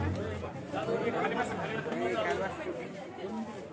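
Indistinct chatter of several people talking at once, with no single clear voice.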